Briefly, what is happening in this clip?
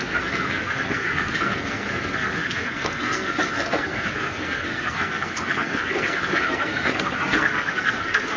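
A large flock of young parent-breeder chickens calling all at once: a dense, steady chatter of many short, high cheeps and clucks. The birds are hungry and excited as feed is lowered into their feeders at feeding time.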